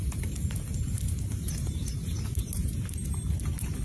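Hot charcoal embers crackling, with scattered small irregular pops over a low steady rumble, as a marinated chicken cooks over them.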